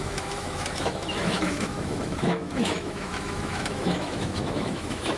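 Wheeled hydraulic excavator's diesel engine running steadily, with scattered metallic clanks and knocks from the machine and short creaking squeals around the middle.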